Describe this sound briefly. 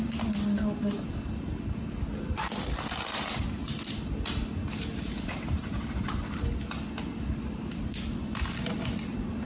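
Scattered light clicks, taps and brief rustling, as of small objects being handled, over a steady low hum.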